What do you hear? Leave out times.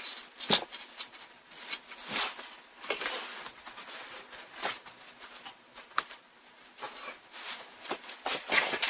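Handling noises from an LCD panel with a sheet-metal back being turned over and worked at its frame on a table: scattered clicks, taps and rustles.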